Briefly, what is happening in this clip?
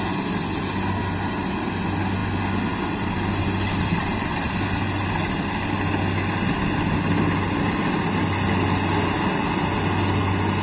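Kubota Harvesking DC-68G combine harvester running steadily while cutting rice: a continuous engine drone that wavers slightly in strength, with a steady hiss of the threshing machinery above it.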